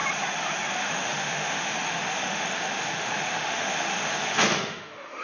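Hand-held tezutsu firework tube spraying sparks with a steady, loud rushing hiss, ending about four and a half seconds in with a single sharp bang as the tube's bottom blows out (the hane), after which the rush stops.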